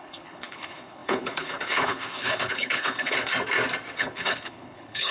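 Kitchen utensils clicking, rattling and scraping against a Philips Airfryer's basket as food is put back in, in dense runs from about a second in and again near the end.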